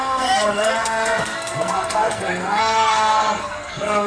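Speech: men's voices talking and calling out, including one long drawn-out call near the end.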